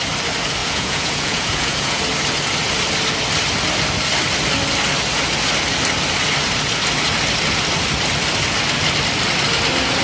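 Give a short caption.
Car engine running, a steady rumble with an even hiss over it.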